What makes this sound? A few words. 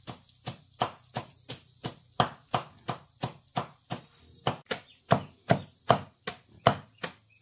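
striking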